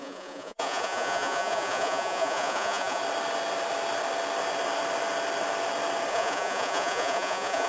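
Steady whoosh of a running computer's cooling fans, with a faint constant whine. About half a second in, the sound cuts out for an instant and comes back louder.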